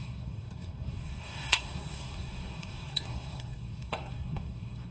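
A few light clicks and clinks of a glass mug being handled on a metal display hook. The loudest comes about two seconds in and three softer ones follow, over a low steady hum.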